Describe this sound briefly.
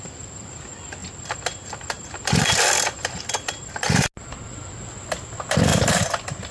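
Two-stroke chainsaw being pull-started: about seven sharp yanks of the recoil starter cord, each a brief rasping turn-over of the engine that dies away at once, so the engine does not catch.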